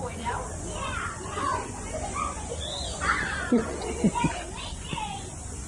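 Children's voices chattering and calling out, broken and overlapping, with a few short knocks a little past halfway, the loudest about four seconds in.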